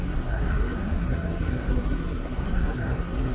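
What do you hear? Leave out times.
Outdoor city background noise: a steady low rumble that wavers in loudness, with a faint steady high whine running through it.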